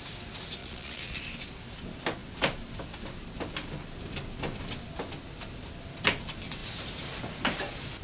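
A small painting tool scraping and tapping on a painted board: faint scratchy strokes, then a series of sharp taps, the loudest about two and a half, six and seven and a half seconds in.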